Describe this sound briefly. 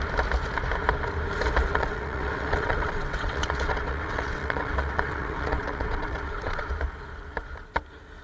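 Mountain bike ridden fast down a dirt forest trail: tyres rolling on the ground with wind rumbling on the microphone.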